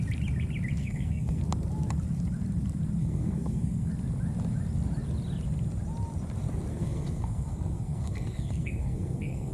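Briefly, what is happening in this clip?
Outdoor ambience with a steady low rumble. Over it come scattered high chirps and calls.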